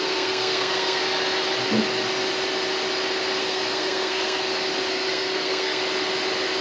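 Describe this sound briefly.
CNC machining center running while it taps a hole.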